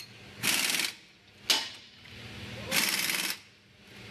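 Impact wrench running in three short bursts, about half a second, a brief blip and another half second, on the hub assembly's bolts during a front wheel hub bearing replacement.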